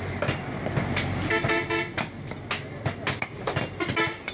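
Butcher's knife chopping beef on a wooden block, with repeated sharp knocks at irregular intervals. A horn toots twice, about one and a half seconds in and again near four seconds, each for about half a second.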